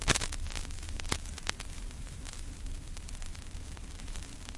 Vinyl Dust 50
vinyl crackle yo
Vinyl, crackle, dust, hiss, noise, static, turntable